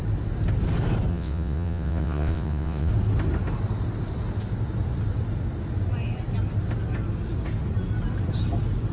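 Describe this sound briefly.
Steady low rumble of a car moving along a road, heard from inside the vehicle: engine and tyre noise with faint ticks here and there.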